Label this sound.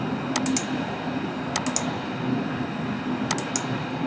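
computer mouse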